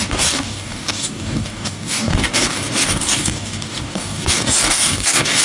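Paper trading cards being leafed through by hand, sliding and rubbing against each other in a scatter of short, soft brushing flicks, with a cluster of them near the end.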